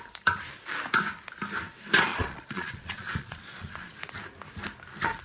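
Two metal spatulas scraping and tossing a dry mix of peanuts and small seeds around a large wok, in irregular strokes about once or twice a second with a few sharp clicks of metal on the pan.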